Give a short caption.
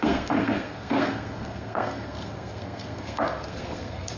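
Staffordshire bull terrier licking and nibbling at its own foreleg and paw.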